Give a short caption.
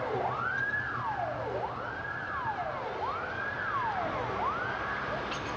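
Fire engine siren wailing.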